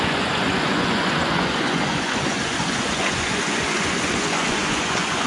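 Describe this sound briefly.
Steady rushing of water, such as a mountain stream.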